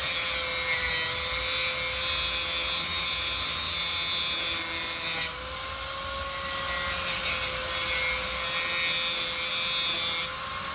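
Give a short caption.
Electric angle grinder grinding down bolt heads to round them, a steady motor whine under a loud grinding hiss. A few times the grinding eases off for a moment while the motor keeps running.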